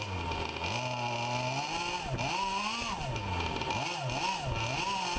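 K&B .72 glow engine running at high speed in a Byro-Jet ducted fan unit, a loud whine with its pitch wavering up and down repeatedly from about two seconds in.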